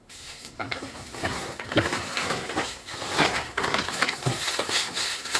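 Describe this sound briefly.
Paper packaging rustling and crinkling in quick irregular handling noises as wooden furniture legs are pulled out of their wrapping, with scattered light knocks.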